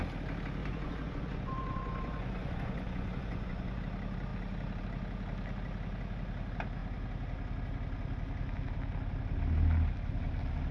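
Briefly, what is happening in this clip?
Harbor Freight Badlands electric winch on a pickup's front bumper running under load, reeling in its line to drag a stuck van sideways, over the steady hum of the idling truck.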